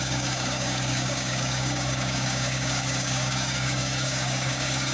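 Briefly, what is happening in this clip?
Compact tractor engine running at a steady speed as it pulls a multi-tine inter-cultivator through the soil.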